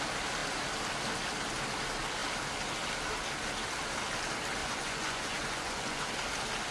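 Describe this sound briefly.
Steady rain falling, an even continuous hiss with no letup.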